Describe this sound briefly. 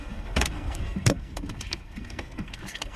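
Wind rumbling on the microphone, with scattered knocks and clicks from fishing gear being handled on a fibreglass boat deck.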